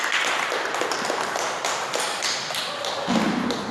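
Scattered sharp taps at an uneven pace, then a single heavy thud about three seconds in as a foot lands on the podium box.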